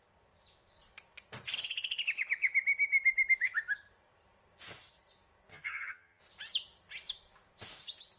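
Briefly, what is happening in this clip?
Cucak ijo (green leafbird) singing: three long falling trills, with shorter chirps and sharp clicking notes between them and pauses between phrases.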